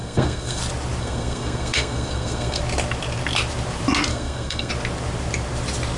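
Small hand tools and a fuel injector being handled and set down on a workbench: a handful of sparse, sharp metal clicks and taps over a steady low hum.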